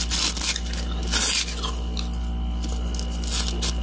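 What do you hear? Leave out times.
Hollow balloon-ice shell being handled and pressed by gloved fingers, giving irregular crunches, crackles and snaps of ice, over a steady low hum.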